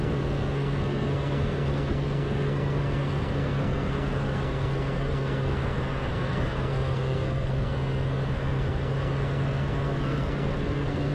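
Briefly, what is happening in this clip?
Suzuki Bandit 650's inline-four engine running at steady cruising revs through a Black Widow aftermarket exhaust, heard from the rider's seat.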